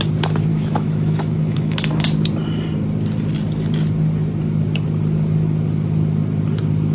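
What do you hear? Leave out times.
A steady low machine hum, with scattered clicks and plastic crinkles from a new hot-sauce bottle being opened and its plastic seal pulled off and handled.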